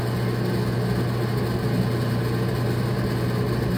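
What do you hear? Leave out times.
Steady low hum with a faint even hiss, unchanging in level.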